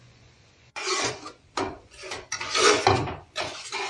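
Metal spatula scraping across the bottom of a pan in repeated strokes, stirring sugar as it melts into caramel. The strokes begin about a second in and come roughly every half second.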